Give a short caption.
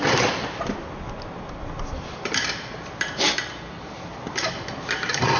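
A cloth rag damp with reducer wiping and rustling over a painted plastic grill, rubbing blue paint off its raised surfaces in irregular scrubbing strokes, with small clicks of handling.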